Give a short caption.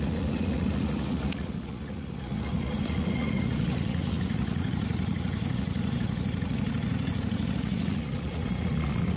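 Car engine running steadily under way, with wind and road noise rushing over the open top.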